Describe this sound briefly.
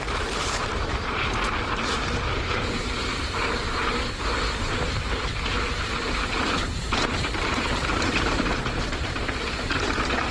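Mountain bike riding down a rough trail: wind buffeting the camera microphone over the steady rumble and rattle of the tyres and bike on the ground, with a few sharp knocks from bumps.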